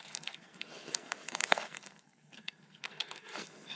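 Irregular small clicks and crunches as a wooden ice-fishing tip-up is handled and set over a hole ringed with broken ice and slush, its flag wire bent down and clipped into place.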